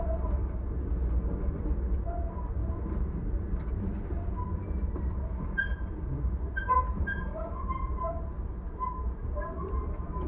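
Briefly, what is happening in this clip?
A TW6000 tram running along the track: a steady rumble of wheels on rails and the running gear.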